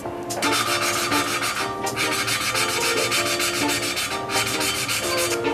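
A valve being hand-lapped into its seat in a Volvo 2.5T five-cylinder cylinder head: a lapping stick spun back and forth between the palms grinds the valve face against the seat with grinding paste. It gives a gritty rasping in two long stretches, with a short break about one and a half seconds in.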